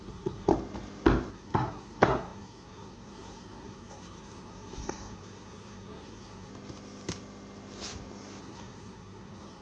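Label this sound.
knocking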